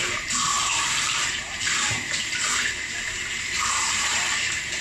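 Tap water running into a sink, with splashing now and then as shaving lather is rinsed off a face.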